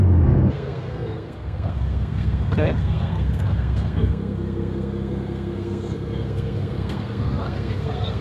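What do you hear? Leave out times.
BMW engine at full throttle in a drag race, its pitch climbing in long rising sweeps as it pulls through the gears.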